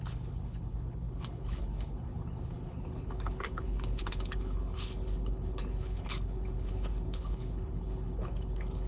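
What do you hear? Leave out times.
Close mouth sounds of a man eating spaghetti: chewing, sucking in noodles and small wet clicks and smacks, scattered through the whole stretch over a steady low rumble.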